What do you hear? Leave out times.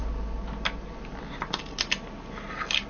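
Scattered light clicks and taps of small items being handled on a desk.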